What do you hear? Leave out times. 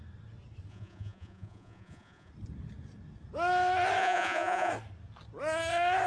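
A deer bleating in distress while a bear holds it down.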